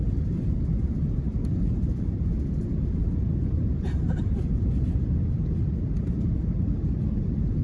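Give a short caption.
Steady low rumble of an Airbus A380 heard from inside the passenger cabin as it rolls along the runway: engine noise and runway rumble.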